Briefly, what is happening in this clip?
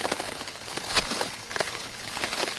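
Plastic wrap crinkling and crackling under a person's weight as he shifts and settles into a hammock made of it.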